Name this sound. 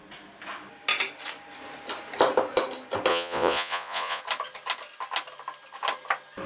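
welding arc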